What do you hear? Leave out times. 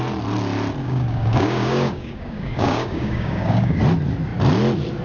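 Monster truck's supercharged V8 engine revving up and falling back over and over as the truck drives and turns on dirt.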